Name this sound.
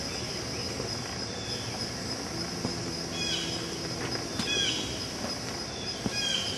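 crickets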